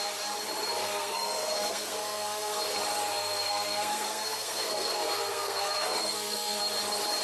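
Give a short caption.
Bissell PowerForce Helix upright vacuum cleaner running on a hard tile floor, a loud steady motor whine that wavers slightly in pitch as the vacuum is pushed back and forth.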